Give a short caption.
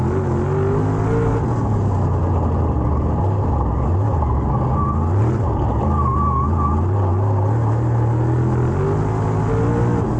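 Dirt late model race car's V8 engine, heard from inside the car at racing speed. It revs up on the straights and eases off into the turns.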